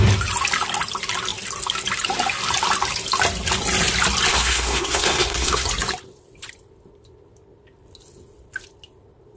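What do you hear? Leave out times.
Kitchen tap running, the stream splashing over a mushroom held under it and into a basin of water in a steel sink.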